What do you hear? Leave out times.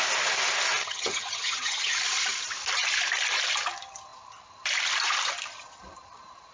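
Water poured from a jug into a pan of hot caramel, splashing as it dilutes the caramel into sugar syrup.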